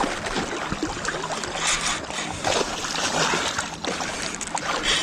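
Hooked pike thrashing at the water's surface as it is reeled in, with irregular splashes over a steady wash of water.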